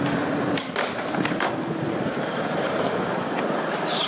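Skateboard wheels rolling over smooth painted concrete, a steady rumbling hiss with a few sharp clicks from the board. Near the end a high, wavering whistle-like tone comes in.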